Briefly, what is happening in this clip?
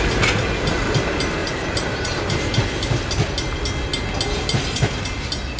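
Loaded wheat train's steel-wheeled grain hopper wagons rolling past close by, wheels clattering over the rail joints.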